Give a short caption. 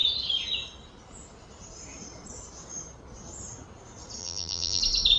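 A bird singing.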